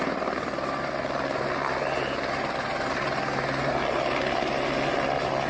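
Single-engine light helicopter hovering low, its rotor and turbine running steadily with a steady low hum under the rotor noise.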